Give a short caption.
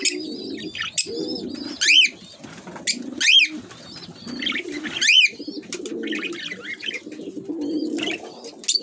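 Caged budgerigars calling: many short sharp chirps over a lower, longer warbling chatter that comes and goes.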